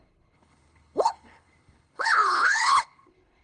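Two wordless vocal yelps from a man: a short whoop that shoots up in pitch about a second in, then a longer cry that wavers up and down for almost a second, with quiet between them.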